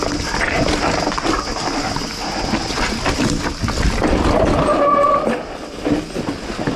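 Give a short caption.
Mountain bike clattering down a rocky trail: tyres crunching and bumping over loose stones, with the frame and chain rattling in a dense, uneven run of knocks.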